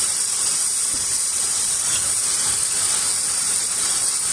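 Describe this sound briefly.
Steady high-pitched hiss of an edge banding machine line running, with a faint mechanical rattle beneath it.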